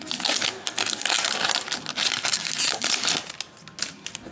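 Foil wrapper of a Bowman Platinum baseball card pack being torn open and crinkled: a dense run of crackling that stops about three seconds in, followed by a few faint clicks.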